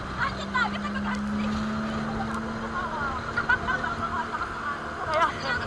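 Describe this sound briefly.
Steady drone of a motorised outrigger boat's engine running under way through rough sea, with a clutter of short high-pitched squeaks and cries over it.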